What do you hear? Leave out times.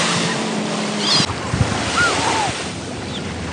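Small waves washing and lapping at the water's edge of a pebble beach.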